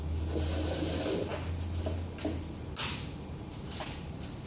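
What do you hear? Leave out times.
Cardboard and newspaper being handled on a concrete floor.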